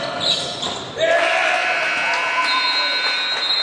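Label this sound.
buzzer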